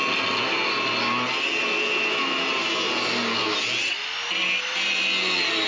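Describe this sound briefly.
Corded electric angle grinder with a cutting disc cutting a slot into steel angle iron: a steady high whine with grinding hiss.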